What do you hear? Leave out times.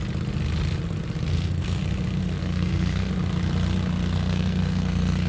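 Small garden tractor engines running under load on a rough trail.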